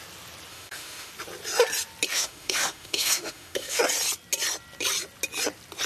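A metal spatula stirring and scraping spice paste frying in oil in a metal kadai, with sizzling. From about half a second in, the stirring comes as irregular scraping strokes, several a second.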